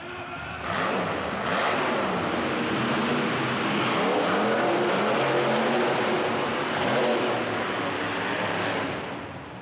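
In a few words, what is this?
monster truck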